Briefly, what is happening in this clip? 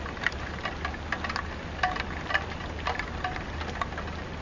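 Light rain falling on a tiled roof: scattered, irregular drips and taps, some with a short ringing plink, over a faint hiss. A steady low rumble runs underneath.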